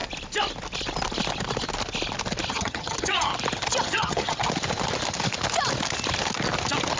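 Hooves of several horses galloping on a dirt trail: a fast, dense clatter that grows louder as they come closer. A few short cries rise over the hoofbeats.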